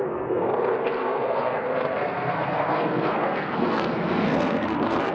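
Jet noise from a Eurofighter Typhoon's twin EJ200 turbofan engines as it flies overhead, a loud steady rush with a tone that falls slightly, and short crackles in the second half.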